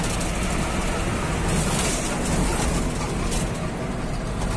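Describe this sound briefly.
Engine and road noise heard from inside a large vehicle's cab cruising at highway speed.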